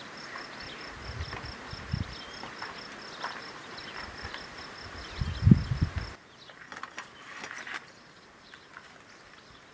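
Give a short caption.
Scattered clicks, clinks and knocks of old clay roof tiles being handled and stepped among on the roof battens, with a low thump or two.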